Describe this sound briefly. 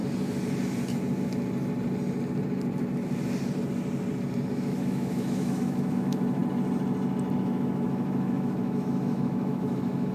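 Diesel train's engine idling while stopped at a station, heard from inside the carriage: a steady low hum with constant tones.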